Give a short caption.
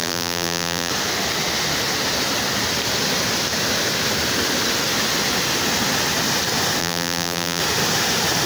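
Waterfall.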